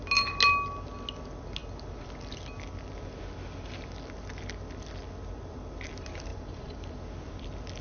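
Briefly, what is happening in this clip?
Two short ringing clinks.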